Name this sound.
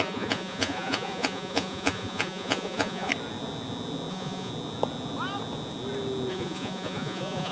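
clapping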